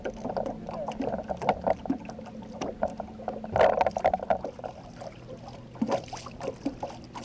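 Knocks and clatter of people stepping and handling gear in an aluminum fishing boat, with a louder bang about three and a half seconds in, over the steady low hum of the boat's motor.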